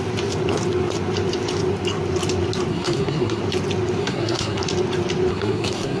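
Hands kneading soft, oily sheermal dough in a plastic bowl: sticky squelches with many small, irregular clicks and smacks, over a steady background hum.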